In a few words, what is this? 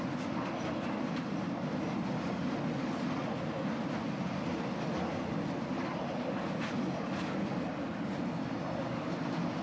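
freight train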